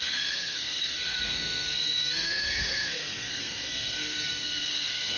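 Small electric motors of a toy hand-sensor (infrared induction) helicopter whining at a high pitch as it hovers, the pitch dipping and rising a couple of times as the motor speed changes.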